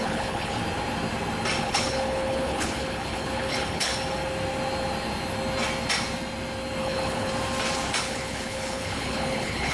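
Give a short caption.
Stertil Koni ST-1072 mobile column truck lift's electro-hydraulic pump units running with a steady hum while raising a truck.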